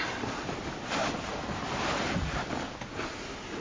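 Bedcovers rustling as someone shifts under a duvet, in uneven surges, loudest a little over a second in.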